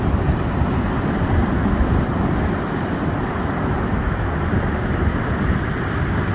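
Ocean surf washing steadily on the shore, a continuous rush of waves, with wind noise buffeting the microphone.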